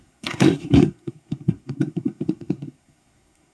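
Two or three sharp plastic knocks, then a quick run of light taps, about six a second, that stop a second before the end. This is a clear acrylic stamp block being tapped onto a dye ink pad to ink the stamp.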